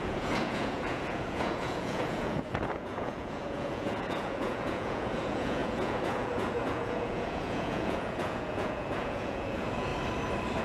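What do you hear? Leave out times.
New York City Subway train running into an elevated station: a loud, steady rumble of steel wheels on rail.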